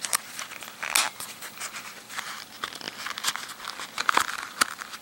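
Leather belt sheath being handled with a Case hobo knife set in it: soft rustling and creaking of the leather, with one sharp click about half a second in and a few lighter clicks near the end.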